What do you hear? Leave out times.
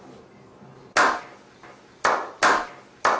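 A slow clap.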